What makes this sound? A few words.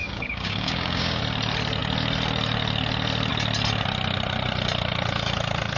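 tractor engine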